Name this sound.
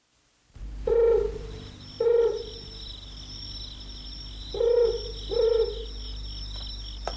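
owl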